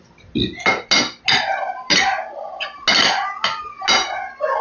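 Metal spoons and forks clinking and scraping against ceramic dinner plates while eating: about a dozen sharp, ringing clinks at irregular intervals.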